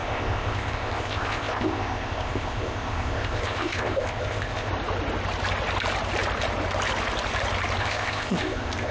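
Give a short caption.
Water sloshing and splashing in a gold pan as it is swirled and rocked in shallow muddy water, washing sand and gravel over the rim, with a few sharp clicks of gravel against the pan.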